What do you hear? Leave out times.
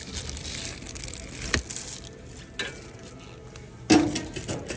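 Plastic bubble mailer rustling as it is pulled out of a metal parcel-locker compartment, with a few clicks.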